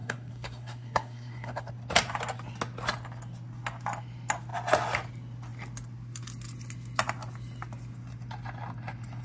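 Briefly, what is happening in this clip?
Hands handling Denso engine control modules and a plastic wiring connector on a bench: scattered light clicks and knocks of the metal cases and connector, over a steady low hum.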